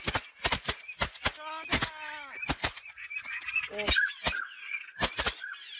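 Shotgun blasts from several guns, more than a dozen in quick, irregular succession, at ducks flying overhead. Between the shots come repeated honking calls of waterfowl.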